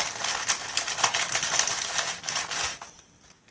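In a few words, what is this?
plastic bag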